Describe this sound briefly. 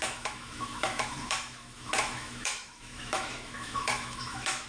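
Plastic wrappers being peeled off individually wrapped cheese slices: the film crackles and snaps in sharp, irregular clicks, over a steady low hum.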